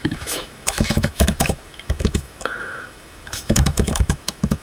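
Typing on a computer keyboard: faint key clicks in short runs, one about a second in and another near the end.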